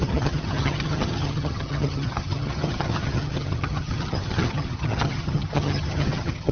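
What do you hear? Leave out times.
Strong gusty wind buffeting a tent, the fabric flapping and snapping rapidly over a heavy wind rumble on the microphone.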